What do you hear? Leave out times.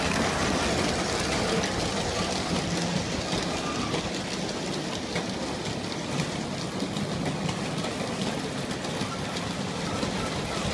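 G scale model train running on its track, a steady whir and rattle of motor and wheels.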